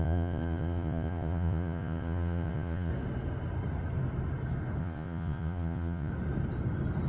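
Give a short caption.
Kinkisharyo P3010 light rail train pulling away from the station: a steady low electric hum and a high steady whine over wheel rumble on the rails, slowly fading as it recedes.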